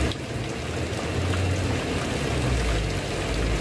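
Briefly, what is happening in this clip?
Steady heavy rain falling on a tiled roof, with a low rumble that swells and fades several times.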